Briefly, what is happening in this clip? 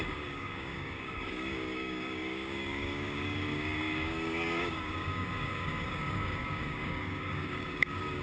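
Dirt bike engine running hard while climbing a trail, its pitch repeatedly rising and dropping as the throttle opens and the gears change.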